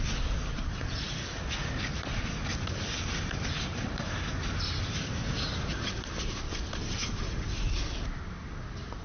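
Hands working bread dough on a floured wooden board, pulling off pieces and rolling them into balls, with a low handling rumble and a few scattered sharp light clicks, the loudest about one and a half seconds in.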